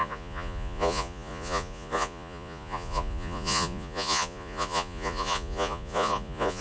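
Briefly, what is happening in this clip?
A dog chewing a dried pig ear treat, with sharp crunching clicks as its teeth bite into the hard ear.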